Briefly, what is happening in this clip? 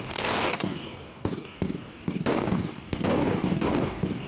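A 200-shot, 1.25-inch firework battery (cake) firing.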